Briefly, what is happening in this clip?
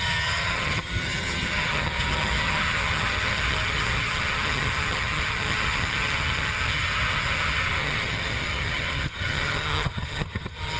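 Onboard sound of a Rotax 125 two-stroke single-cylinder kart engine at racing speed. It revs up in long climbs along the straights and drops off into the corners, again and again. A steady rush of wind on the microphone runs over it.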